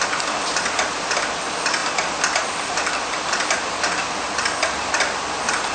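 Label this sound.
ticking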